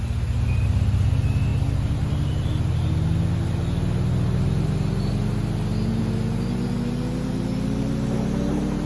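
Heavy rain falling and running off a roof edge. Under it, a loud low drone rises slowly and steadily in pitch the whole time.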